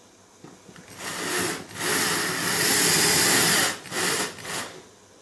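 Cordless drill-driver driving a faceplate screw into a switched socket's box: a short spin, then a steady run of about two seconds, then two brief bursts near the end as the screw is seated.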